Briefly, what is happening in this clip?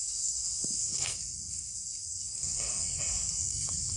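Steady high-pitched drone of insects, with a few sharp clicks.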